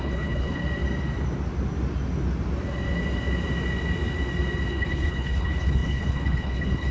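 Passenger train running past: a steady low rumble with a high, steady squeal over it that drops out for about a second partway through.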